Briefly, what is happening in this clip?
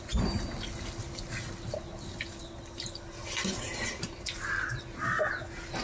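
A hand mixing rice and curry on a banana leaf: soft squishing, rustling and light taps.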